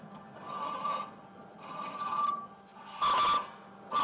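A sewer inspection camera's push cable scraping against the pipe as it is pulled up out of the vent stack in three surges, about a second apart, the last the loudest.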